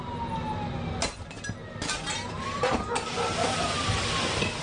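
An emergency vehicle's siren wailing, its pitch falling away, then one slow rise and fall. A few sharp clicks sound in the middle, and a hiss builds over the last two seconds.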